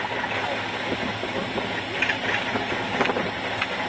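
Antique International Harvester tractor engine running steadily under load during a tractor pull, with a few sharp clicks about two and three seconds in.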